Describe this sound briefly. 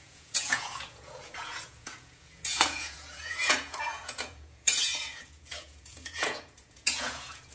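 A long metal spatula scraping and clanking against a large kadai while rice is stirred in water, with sharp clanks at irregular intervals and scraping between them.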